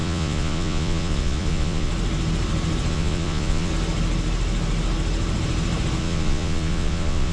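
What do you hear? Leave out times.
Helicopter in flight: a loud, steady drone of engine and rotors, with a constant low hum and a few fixed whining tones above it.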